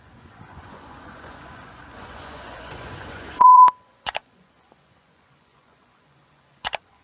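A single loud, steady high beep lasts about a quarter of a second, cutting off a rising noise of walking outdoors about three seconds in. Then comes dead silence, broken by a quick pair of sharp clicks half a second later and one more click near the end.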